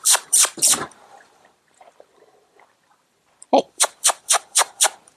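Two quick runs of sharp mouth clicks, about four a second: four at the start and five more about four seconds in. They are a handler clucking to ask a horse to move off.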